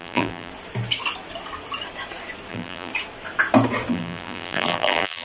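Water poured from a plastic bottle into a drinking glass, with short knocks of bottle and glass handling. A quick cluster of louder knocks and rattles comes near the end as the bottle's cap is handled.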